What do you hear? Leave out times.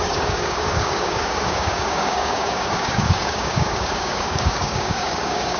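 Steady outdoor rushing hiss under a faint low hum.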